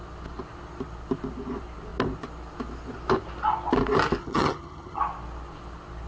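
Handling noise as a laptop motherboard is set down on a workbench and an oscilloscope probe is placed on it: a few sharp knocks and clatters, the loudest about two seconds in and again around four seconds in, over a steady low hum.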